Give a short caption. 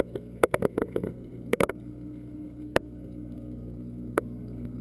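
Steady hum of aquarium pumps and water movement heard from inside a reef tank through a submerged camera.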